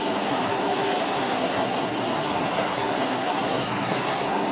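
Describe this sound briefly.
R160 subway train pulling out of an underground station and running past close by: a loud, steady rumble of wheels on rail.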